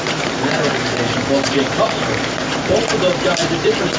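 Baseball cards being flipped through one at a time in the hands: a run of short, sharp clicks and snaps as stiff glossy card edges slide and flick past each other.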